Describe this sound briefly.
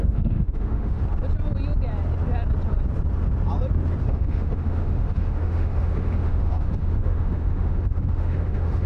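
Steady low engine and road rumble inside the cabin of a moving car, with wind noise on the microphone, under indistinct talk.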